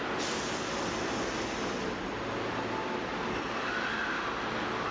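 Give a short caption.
Osaka Metro 21 series subway train at a platform.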